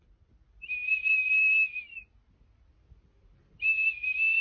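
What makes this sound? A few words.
whistle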